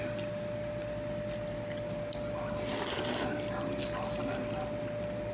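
Someone eating noodle soup: chopsticks working rice noodles in curry broth, with one short wet slurp about three seconds in, over a steady faint hum.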